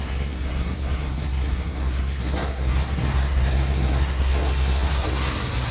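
Steady low rumble with a constant high hiss of background noise, with one light knock nearly two and a half seconds in.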